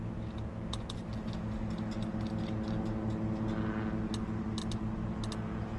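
Irregular light clicks of plastic as the outer rim of an e-scooter's headlight housing is twisted tight by hand, stopping the housing's rattle. A steady low hum runs underneath.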